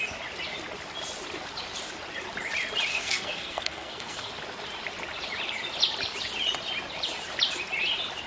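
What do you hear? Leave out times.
Wild birds chirping in short repeated calls over a steady hiss of outdoor noise, with scattered sharp clicks.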